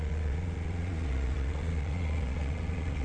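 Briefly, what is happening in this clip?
Engine of a small open-cab utility vehicle running steadily as it drives along.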